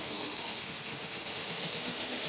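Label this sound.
model train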